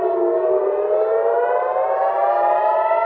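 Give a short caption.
Civil-defence air-raid siren wailing.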